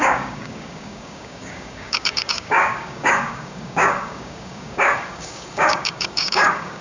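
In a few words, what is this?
dog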